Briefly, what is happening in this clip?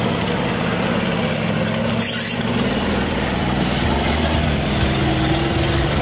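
Daihatsu Taft jeep's engine running and revving under load as it crawls through deep mud ruts in four-wheel drive.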